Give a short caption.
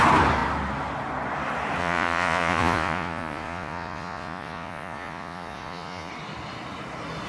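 Two vehicles passing by on the road, each swelling up and fading away.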